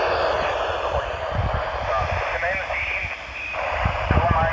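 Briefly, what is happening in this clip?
Voices of amateur radio stations coming out of a Yaesu FT-470 handheld's speaker, received through the AO-91 FM satellite.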